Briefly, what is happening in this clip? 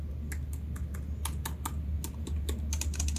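Keys being pressed on an Asus ROG Zephyrus G14 laptop keyboard.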